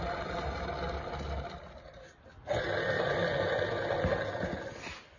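Worn bearing in a mini bike torque converter grinding as the converter is spun, twice, each spin fading away over a couple of seconds. It is making a lot of noise: the bearing is worn out and the shaft has a lot of end play.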